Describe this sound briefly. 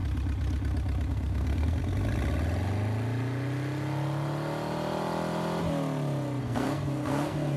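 1986 MerCruiser 3.0 L (181 cu in) inline four-cylinder marine engine running on a test stand at a steady idle.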